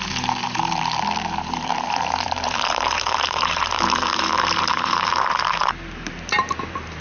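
Water pouring from an enamel kettle's spout into an enamel mug, a steady stream that grows fuller about halfway through and stops abruptly about five and a half seconds in. A single sharp knock follows a moment later.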